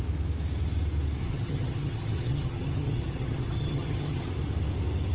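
Steady low rumble of a departing diesel passenger train moving away down the line.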